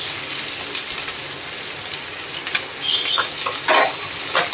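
Chopped onions frying in hot oil in a kadhai: a steady sizzle. From about three seconds in, a few sharp knocks of a utensil against the pan.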